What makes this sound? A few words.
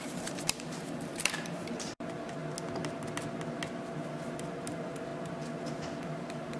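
utility knife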